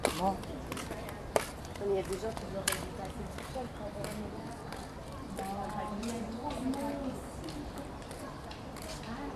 Rue de la Légion dHonneur, Saint-Denis, France - Opposite Legion dhonneur Bus Stop
This recording is one of a series of recording, mapping the changing soundscape around St Denis (Recorded with the on-board microphones of a Tascam DR-40).